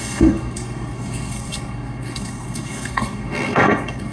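Kitchenware being handled around a pot while the electric hand mixer is switched off: a dull thump about half a second in, a few light taps, then a sharp clink near the end, the loudest sound.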